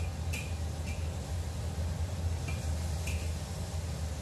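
Metal wok spatula scraping and clinking against a wok while tofu is turned in the frying oil: about five short ringing scrapes, over a steady low rumble.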